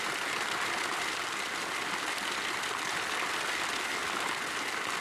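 Fountain water splashing into its basin: a steady, even rushing noise.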